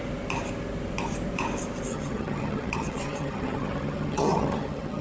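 Stylus writing on an interactive display screen: faint taps and light scrapes of the pen tip on the glass, with a louder knock against the board about four seconds in. A faint steady hum runs underneath.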